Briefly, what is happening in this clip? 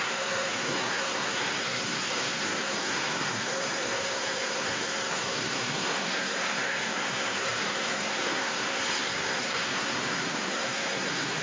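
Pet grooming dryer blowing air steadily onto a wet dog's coat: a loud, even rush of air with a thin steady motor whine.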